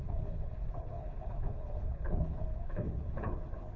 Utena, Lithuania, fence at the dam
contact microphones and geophone on the metallic fence at the flooded dam
Utenos apskritis, Lietuva